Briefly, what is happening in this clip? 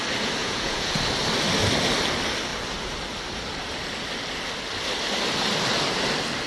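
Black Sea waves breaking and washing over a pebble and stone shore.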